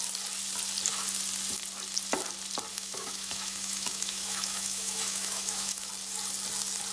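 Crushed ginger, garlic and green chillies sizzling in hot ghee and oil in a pan as a spatula stirs them, with occasional scrapes and taps of the spatula on the pan. The aromatics are being sautéed until their raw smell cooks off.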